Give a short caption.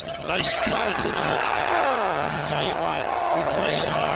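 Basketball game broadcast playing at low level: a basketball dribbled on a hardwood court, with commentators talking over it.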